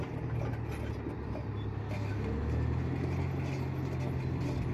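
Diesel engine of a Caterpillar crawler dozer running under load as it pushes dirt with its blade, a steady low drone that grows stronger about halfway through.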